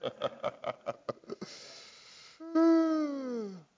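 A person laughing in a quick run of short chuckles, then a breath and a long 'aah' that falls steadily in pitch and stops just before the end.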